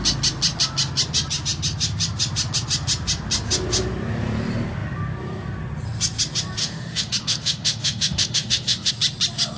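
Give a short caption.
Little spiderhunter calling.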